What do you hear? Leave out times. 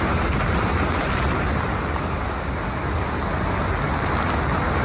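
Steady rushing of a waterfall and its spray, with a low wind rumble on the microphone.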